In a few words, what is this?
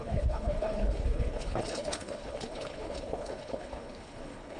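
wind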